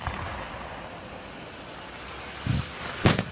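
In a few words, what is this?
fireworks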